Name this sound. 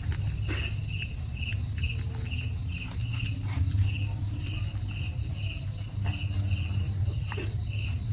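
insects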